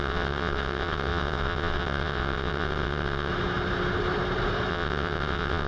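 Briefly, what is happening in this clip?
Sport motorcycle riding at road speed.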